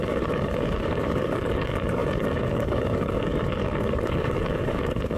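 Tabletop mist humidifier bubbling: a dense, steady run of small pops and gurgles.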